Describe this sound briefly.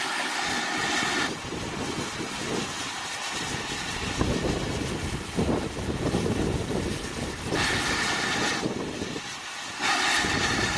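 Steam locomotive No. 9351 standing with its train, steam hissing steadily from the engine.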